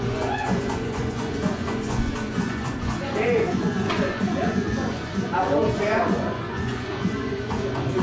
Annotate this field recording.
panoptikum, gerlingplatz 4, 45127 essen